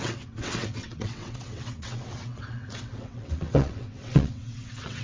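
Rustling and handling of packaging and small items, with two sharp knocks about a second and a half before the end, half a second apart, over a steady low hum.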